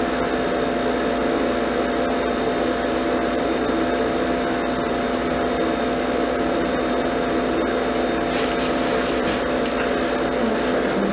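Steady hum of an ice machine running, several constant pitches over an even hiss. Faint rustles and clicks of the doll's clothing being handled come about seven and a half to nine and a half seconds in.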